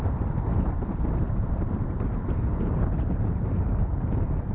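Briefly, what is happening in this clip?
Steady, loud road and tyre noise of a vehicle driving along a highway, with wind buffeting the microphone.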